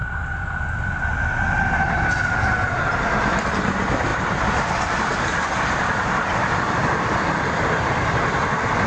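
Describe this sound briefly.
Pakistan Railways GEU-40 diesel-electric locomotive and its passenger coaches passing at high speed.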